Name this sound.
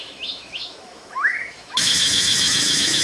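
bird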